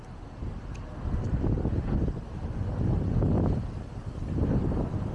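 Wind buffeting the camera microphone: low rumbling noise that swells and falls irregularly in gusts.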